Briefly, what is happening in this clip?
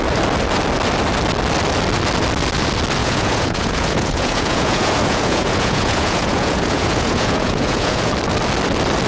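Gale-force wind of about 95 km/h blasting straight onto the microphone in a mountain-summit blizzard.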